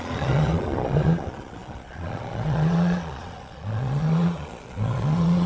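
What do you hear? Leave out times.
Nissan Patrol Y60's engine revving hard as the 4x4 works through deep snow. There is a loud, held stretch early on.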